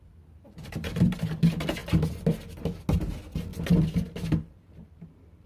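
Animals inside a wall scratching and scrabbling: a burst of rapid, irregular scratches that starts about half a second in and stops about four seconds later.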